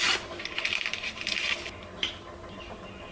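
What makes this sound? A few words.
kettle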